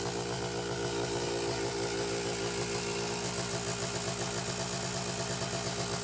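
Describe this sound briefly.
Water-cooled KTM 65 SX 65cc two-stroke single-cylinder engine in a moped frame, idling steadily with a small rise and fall in level.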